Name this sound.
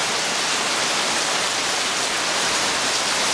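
rain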